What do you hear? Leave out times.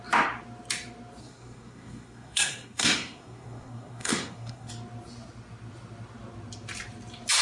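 Clear packing tape being peeled off a laminate countertop's freshly glued edge banding: a series of short, sharp rips at irregular intervals.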